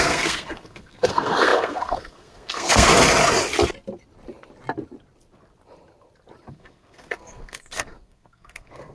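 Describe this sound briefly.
Handling noise as a large yellowfin tuna is packed into a plastic-lined fish box on a boat: bursts of rustling and scraping.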